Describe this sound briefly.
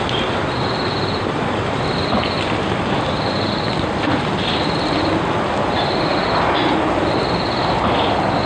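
An insect chirping in a regular rhythm.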